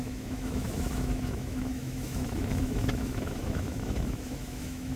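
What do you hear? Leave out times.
A small motorboat's engine running steadily as the boat crosses choppy water, with wind buffeting the microphone.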